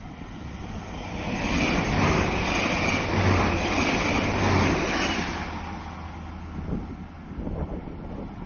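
Red regional multiple-unit train passing close by at speed. The rumble and rail noise build up, peak for a few seconds with a steady high whine over a low hum, then fade as the train runs away, with a few wheel clatters near the end.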